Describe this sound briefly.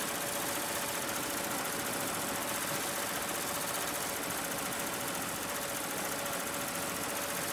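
HIGHTEX 7201 single-head, 12-needle embroidery machine running steadily as it stitches a design into hooped fabric, with a steady tone running throughout.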